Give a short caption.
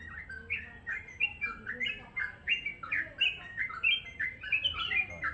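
Caged yellow-vented bulbul (cucak trucuk) singing a long, fast run of short chattering notes, loud and nearly continuous.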